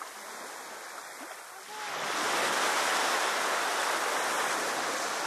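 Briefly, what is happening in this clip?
Sea waves on the shore: a soft steady surf hiss.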